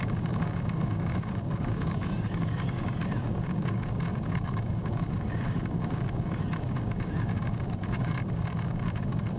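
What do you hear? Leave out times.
Steady cabin noise of a Boeing 777-300ER in its climb, heard from a window seat: the low, even drone of its GE90 engines and the rush of air past the fuselage.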